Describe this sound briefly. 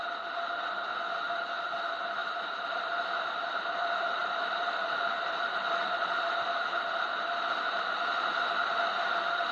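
Motorcycle riding at steady cruising speed: wind rush over the camera mixed with a constant engine and drivetrain hum, growing gradually louder.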